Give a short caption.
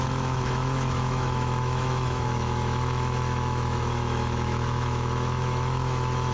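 Treefarmer log skidder's diesel engine running steadily while it drags a chained hitch of logs.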